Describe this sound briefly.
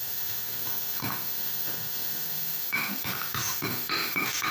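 A fired clay pot crucible being knocked apart with a hammer on a concrete floor to get at the lead button holding gold and silver.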